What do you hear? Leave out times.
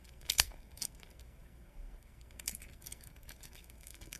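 Trading card booster pack wrapper being handled and torn open: faint, scattered crinkles and crackles of foil and plastic wrapping.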